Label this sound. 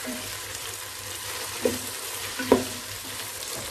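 frying food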